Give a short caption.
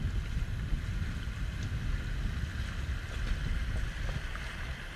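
Steady rush of river water, with wind rumbling on the microphone and a few faint clicks.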